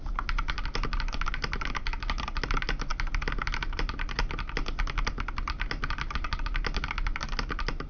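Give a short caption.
Fast, continuous typing on a mechanical keyboard fitted with lubed KTT Kang White linear switches, a dense clatter of keystrokes with a few brief pauses.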